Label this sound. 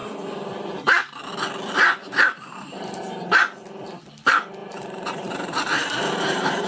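dog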